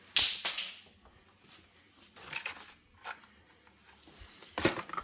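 Objects being handled on a workbench: two sharp clatters, about half a second in and again near the end, with a few soft knocks between.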